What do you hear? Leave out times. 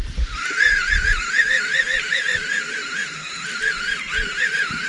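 Baitcasting reel being wound in on a slow lure retrieve.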